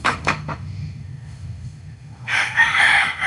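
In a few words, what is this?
rooster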